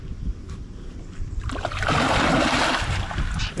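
A large hooked fish thrashing at the surface during the fight: a single splash of churning water about two seconds in, lasting a second and a half.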